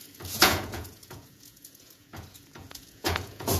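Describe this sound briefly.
Frying pan on the stove knocking as a hand presses semolina harcha dough flat in it.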